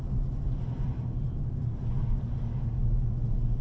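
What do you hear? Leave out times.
Car driving on city streets, heard from inside the cabin: a steady low engine hum over road rumble.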